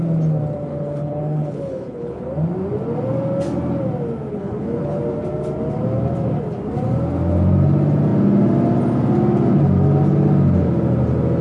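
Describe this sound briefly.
Transit bus engine and drivetrain heard from inside the cabin on the move.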